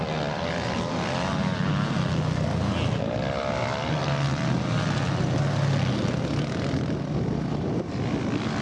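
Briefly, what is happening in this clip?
Dirt bike engines running and revving, their pitch rising and falling steadily throughout.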